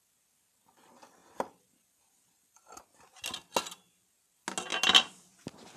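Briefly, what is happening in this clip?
Stainless steel crinkle cutter slicing the last bar off a loaf of soap in a metal soap cutting box, the blade and box clicking and clanking.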